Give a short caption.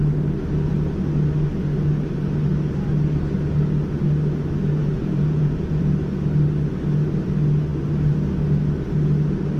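Steady cabin drone inside a Boeing 787 taxiing with its engines at idle: a constant low hum with a rumble under it.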